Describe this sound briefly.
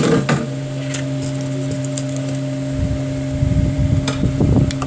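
Hot air gun running with a steady hum while the phone's display assembly is gently warmed.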